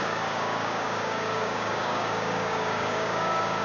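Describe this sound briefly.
Craftsman riding lawn mower engine running steadily.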